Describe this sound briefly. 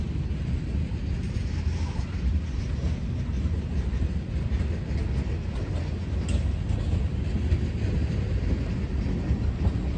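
Norfolk Southern freight train's cars rolling past close by, a steady rumble of wheels on the rails with a few faint clicks.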